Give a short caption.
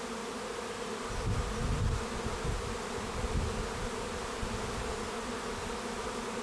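Honey bees humming around an open hive, a steady, even drone of many bees.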